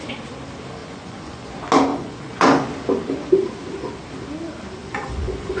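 Two sharp clinks of a serving utensil against a ceramic plate, about half a second apart a little over one and a half seconds in, followed by a few lighter taps as beef rolls are served.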